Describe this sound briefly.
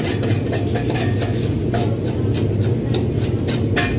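Restaurant background noise: a steady low hum with scattered clinks and clatter of dishes and cutlery.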